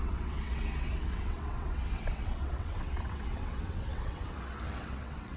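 Outdoor background noise with a low rumble of wind on the microphone, easing a little about two-thirds of the way in.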